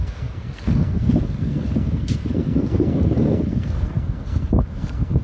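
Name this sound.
wind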